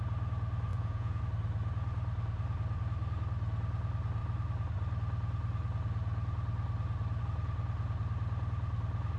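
Motorcycle engine idling steadily with the bike at a standstill.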